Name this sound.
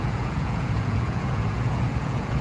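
applause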